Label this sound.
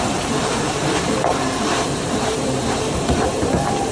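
frying pan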